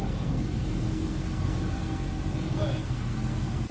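Outboard motor of a small nori-farming boat running steadily, a low even hum with the boat under way.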